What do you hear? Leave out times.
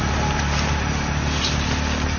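Outdoor background sound.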